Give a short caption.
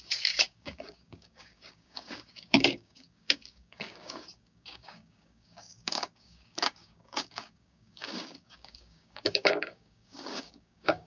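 Foil-faced insulation sheets being handled and laid out on a plank floor: crinkling and rustling in short spells.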